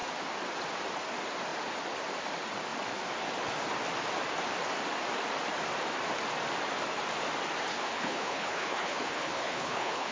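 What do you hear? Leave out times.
A small rocky mountain stream running over shallow riffles, a steady rush of water.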